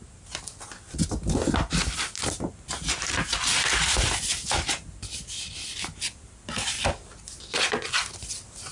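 Paper and thin card rustling and scraping as photo cards and a paper envelope are handled and slid back into a cardboard box, in short irregular bursts with a longer, louder rustle about four seconds in.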